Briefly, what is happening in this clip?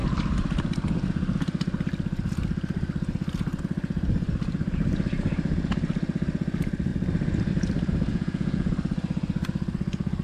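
Small pump engine running steadily while the fishpond is pumped dry, with irregular splashes and knocks of water on top.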